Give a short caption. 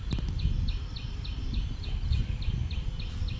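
Outdoor ambience.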